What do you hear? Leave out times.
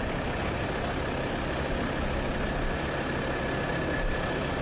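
Small moped engine running steadily with a thin high whine.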